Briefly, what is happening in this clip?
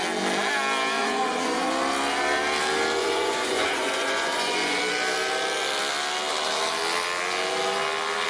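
Several vintage racing motorcycle engines revving hard, overlapping one another, their pitch rising and falling as the bikes brake and accelerate through a corner.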